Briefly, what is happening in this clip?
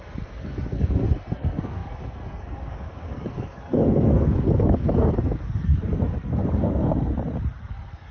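Wind buffeting a phone's microphone in uneven gusts.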